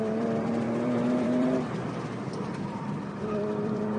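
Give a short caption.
BMW E46 M3's straight-six engine at full throttle on track.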